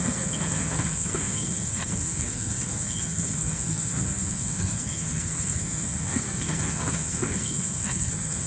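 Steady high-pitched insect chorus, with short high chirps now and then over a low background rumble. It fades out at the very end.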